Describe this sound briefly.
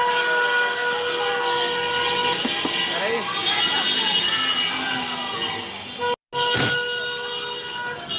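Car horns honking in a street motorcade, one horn holding a long steady note, with voices mixed in.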